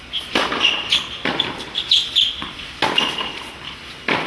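Tennis ball struck by rackets in a serve and rally on a hard court: four sharp pops about a second and a half apart, the first the serve. Short high squeaks from the players' shoes come between the hits.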